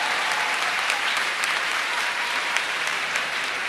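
Audience applauding: dense, even clapping.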